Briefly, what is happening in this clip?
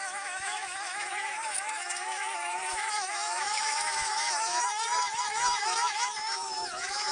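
Petrol brush cutters running at high revs: a steady engine whine whose pitch wavers up and down slightly as the heads cut through the weeds.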